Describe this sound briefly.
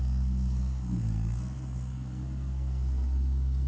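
Bobcat S175 skid steer loader's diesel engine running steadily, its sound rising and falling as the machine works.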